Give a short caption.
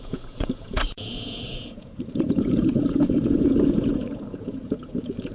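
Scuba diver breathing through a regulator underwater: three short hisses of inhalation, and loud bursts of exhaled bubbles gurgling and rumbling in between.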